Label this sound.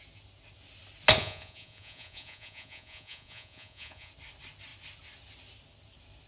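hands rubbing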